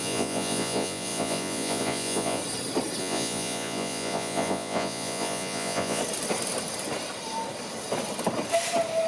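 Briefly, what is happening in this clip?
Small narrow-gauge steam locomotive working, with a steady hiss of steam and a quick regular beat.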